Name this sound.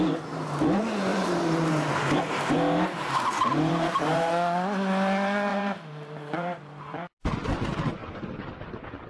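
floodwater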